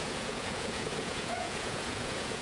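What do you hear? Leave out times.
Small waterfall cascading over boulders into a rocky river: a steady rush of falling water.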